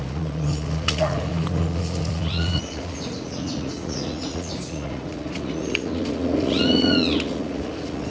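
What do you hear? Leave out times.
Small birds chirping over the steady rush of a flowing creek.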